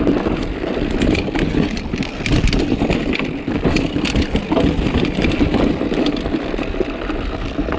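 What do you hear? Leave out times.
Mountain bike riding over a rocky dirt trail: a steady rush of tyre and trail noise with frequent knocks and clatter as the wheels hit rocks.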